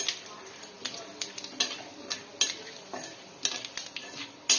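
Metal spatula scraping and knocking against an aluminium kadai while stirring a tempering of cumin seeds, dried red chilli and bay leaves in hot mustard oil, which sizzles lightly underneath. The knocks come at irregular intervals, the loudest near the end.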